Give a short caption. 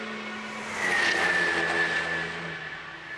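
Cars passing by one at a time at speed, engines pulling hard, each one's pitch dropping as it goes past. Three come in quick succession.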